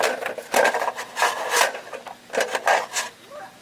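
Handling noise in several short bursts: the rustle of a nylon mesh stuff sack and scraping clinks of a thin aluminum Caldera Cone windscreen and pot being set down over a small alcohol stove.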